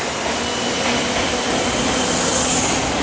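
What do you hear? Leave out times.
Seibu 4000 series electric train pulling out and gathering speed. A steady hum rises slowly in pitch over the rumble of the passing cars, and the wheels click over rail joints now and then.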